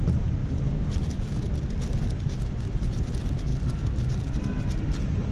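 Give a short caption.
MoYu AoShi WR M 6x6 speed cube being turned fast in the hands: a dense run of small plastic clicks and rattles over a steady low hall rumble.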